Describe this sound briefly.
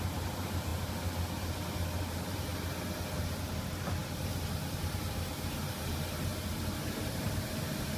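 Mung bean peeling machine running: a steady low hum with an even rushing hiss over it.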